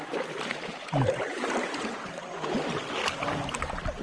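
A paddle working the water beside an inflatable canoe: splashing and water noise from the strokes, with a brief voice about a second in.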